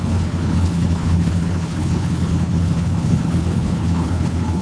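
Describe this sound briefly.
Lobster boat's inboard engine running steadily under way, a constant low hum, with some wind on the microphone.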